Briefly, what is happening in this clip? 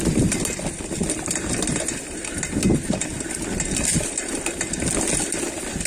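Mountain bike rolling down a rough dirt trail: steady tyre noise with frequent rattling knocks as the bike goes over bumps.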